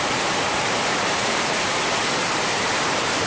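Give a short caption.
A long string of firecrackers burning, the bangs so rapid that they merge into one steady, loud crackle.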